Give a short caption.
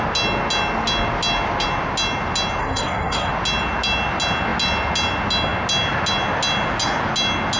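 Grade crossing bell ringing steadily, with an approaching passenger train's multi-chime horn sounding the crossing signal: two long blasts, a short one.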